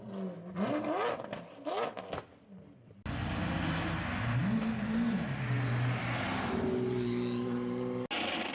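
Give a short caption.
Supercar engines, a McLaren, a Lamborghini Aventador SV and a Ferrari FF among them, revving and accelerating away one after another. The revs climb and drop repeatedly through blips and gear changes, with sudden cuts between cars.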